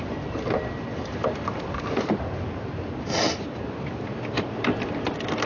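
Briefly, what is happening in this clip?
Scattered clicks, knocks and rattles of plastic and metal as a 1997 Corvette's radiator and cooling-fan assembly are worked loose by hand in the engine bay.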